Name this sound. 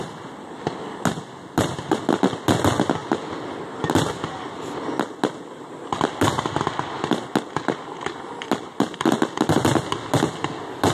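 fireworks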